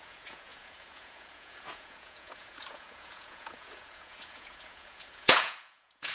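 A single revolver shot about two thirds of the way in: one sharp crack, after which the sound cuts out for a moment, then a shorter burst that dies away.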